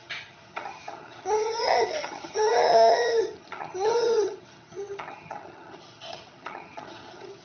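Baby babbling: three loud, high-pitched vocal sounds, each under a second long and rising then falling in pitch, with a few soft clicks between.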